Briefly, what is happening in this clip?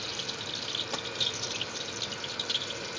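Mackerel frying in hot oil in a wok.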